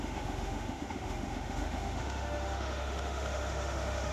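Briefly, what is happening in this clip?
Fiat 480 tractor's three-cylinder diesel engine running steadily while its front blade pushes soil. The sound jumps abruptly in level and tone a few times.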